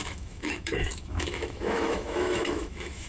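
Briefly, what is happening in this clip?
A metal spoon clinking and scraping against a plate of rice in small, irregular taps.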